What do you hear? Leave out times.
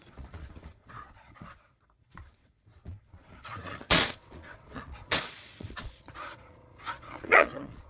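Husky barking and yowling in scattered outbursts.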